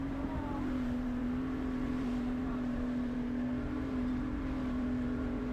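A 200-horsepower outboard motor running steadily at cruising speed under wind and rushing wake noise. Its pitch dips slightly about a second in and rises a little near the end as the boat rides the swell.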